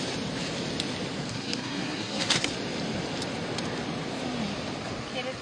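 Steady rushing noise of wind and surf on a sea turtle nesting beach, with faint voices in the background and one short rustle partway through.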